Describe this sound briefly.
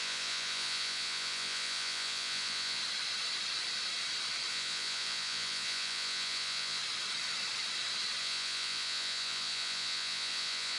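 Corded electric drill running at steady speed, its chuck spinning a sanding disc, with a small piece of wood held against the disc.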